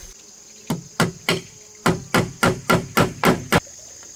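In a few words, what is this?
chopping tool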